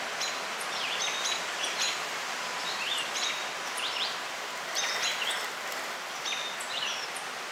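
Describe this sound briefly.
Small songbirds chirping and singing, many short, high calls scattered throughout, over a steady outdoor hiss.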